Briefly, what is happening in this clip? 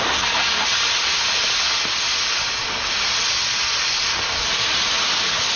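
Oxy-acetylene cutting torch hissing steadily as it cuts a bevel along the edge of a steel plate.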